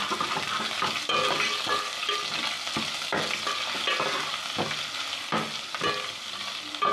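Ginger-garlic paste frying in hot ghee with browned onion, a steady sizzle, as it is stirred, the utensil scraping and tapping the pan about once a second. The paste has just gone in and is being fried off.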